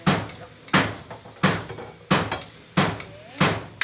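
Metal spatula knocking and scraping against a steel wok while stirring pork belly pieces frying in oil, a steady rhythm of about six sharp clanks, each ringing briefly.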